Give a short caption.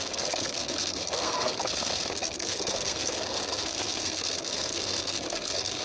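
Steady rushing noise of a mountain bike moving fast down a gravel forest track: wind on the microphone and tyres on loose gravel.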